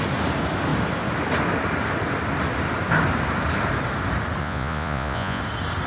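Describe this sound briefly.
Freight train of autorack cars rolling past close by: steady rumble of steel wheels on the rails, with a few sharp knocks as the cars go by.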